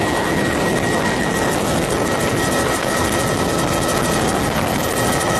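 Helicopter in flight, its engine and rotor running as a steady drone with a faint steady high whine.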